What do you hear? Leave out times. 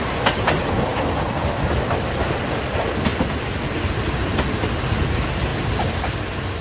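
A train rolling on the rails: a steady low rumble with the clack of wheels over rail joints.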